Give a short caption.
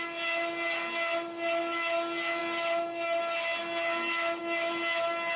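Multi-spindle 4-axis CNC wood carving machine running: several router spindles whine at a steady pitch while their bits carve turning wooden balusters, with a cutting hiss that pulses in a regular rhythm.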